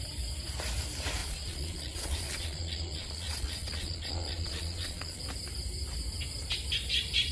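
Crickets and other night insects calling in a steady high chorus, with a louder, rapidly pulsing chirp joining near the end.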